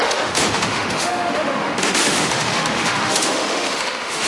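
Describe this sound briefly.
Gunfire in rapid, repeated bursts, machine-gun fire mixed with single shots.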